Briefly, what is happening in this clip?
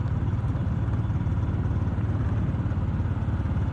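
Kubota RT-120 Plus single-cylinder diesel engine of a two-wheel farm tractor running steadily under way, heard from on the moving tractor.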